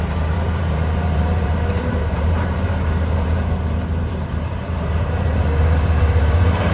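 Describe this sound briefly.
Caterpillar 320 GC excavator's diesel engine running steadily.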